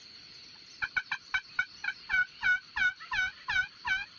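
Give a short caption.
Turkey yelping.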